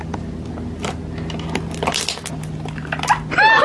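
White fluffy slime squished and kneaded by hand, giving small wet popping crackles, with a denser run of crackles about two seconds in, over a steady low hum. Near the end a loud burst of laughter starts.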